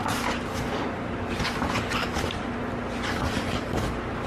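Glossy pages of a K-pop album photobook being turned and pressed flat by hand: a few short paper flaps and rustles, with soft taps of the hand on the pages.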